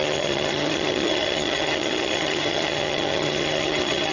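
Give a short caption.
Electric motor and propeller of a Multiplex Funcub RC seaplane running steadily as the plane moves across the water, a whine with several steady pitches.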